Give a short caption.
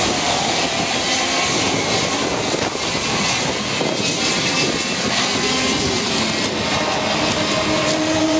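Racing kart engines on the track, several at once, their pitch repeatedly falling and climbing again as the karts slow into and accelerate out of the corners.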